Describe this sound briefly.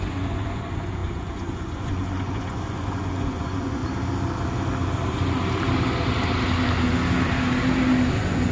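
Diesel engines of heavy trucks and a coach running as they pass along the road.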